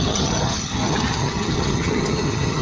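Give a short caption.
Wind buffeting the microphone.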